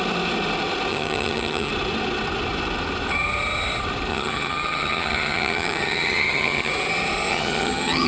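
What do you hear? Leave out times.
Brushless motor and drivetrain of a Traxxas Slash 4x4 BL-2S RC truck, heard from a camera on its chassis.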